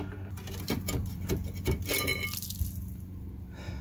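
A few light metallic clicks and clinks as a rusty rear brake caliper bracket and its bolts are handled and lifted off the hub, the most distinct about two seconds in, over a steady low hum.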